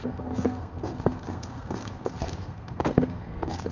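Footsteps walking on a sidewalk: a run of irregular, light steps.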